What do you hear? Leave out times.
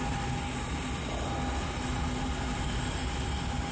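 Steady rumble of a loaded coal train's cars rolling along the rails, with a faint, steady wheel squeal.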